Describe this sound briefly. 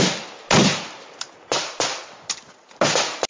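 Semi-automatic rifle fire from an AK-pattern rifle: several dozen shots in quick pairs and short strings, each a sharp crack with a brief echoing tail.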